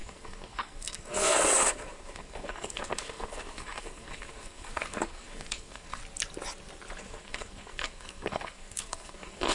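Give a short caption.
Close-miked eating sounds of spicy tteokbokki: slurping flat glass noodles, chewing chewy rice cakes and sausage, and wooden chopsticks clicking against the glass bowl.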